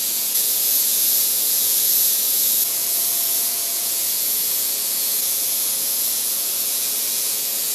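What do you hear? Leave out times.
Airbrush spraying thinned gray paint.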